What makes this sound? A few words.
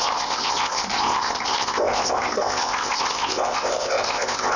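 horse hooves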